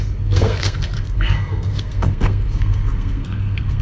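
Plastic food packaging and a small plastic sauce sachet being handled, with short crinkles and rustles, over a steady low hum.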